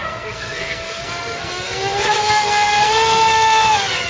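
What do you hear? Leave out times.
Electric RC speedboat's 2200 kv 4074 brushless motor and aluminium prop whining at speed.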